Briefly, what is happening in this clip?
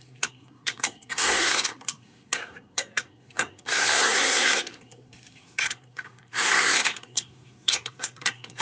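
Electric impact gun running down clutch pressure-plate bolts onto the flywheel.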